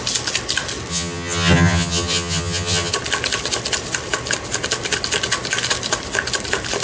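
Seasoning shaker shaken in quick strokes, dry rub granules rattling and pattering onto a prime rib roast, about seven or eight light ticks a second. One louder knock about two seconds in.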